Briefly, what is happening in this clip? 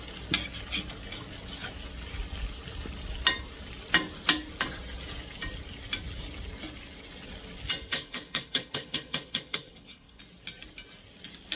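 Meat, onion and potatoes sizzling in hot oil in a cast-iron kazan while a metal slotted skimmer scrapes and knocks against the pot, turning them so the potatoes soak up the oil.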